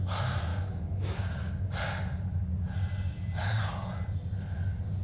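A man breathing hard, with gasping breaths about once a second over a steady low hum, heard faintly from a film soundtrack played through speakers.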